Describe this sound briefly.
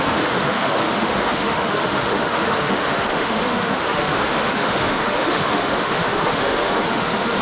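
Fast glacial meltwater stream rushing over rocks and cobbles in a steady, even roar of water.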